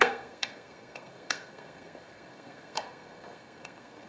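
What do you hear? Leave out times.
Sparse, irregular light clicks and taps of hands working a Harley-Davidson V-Rod's front ignition coil wiring connector.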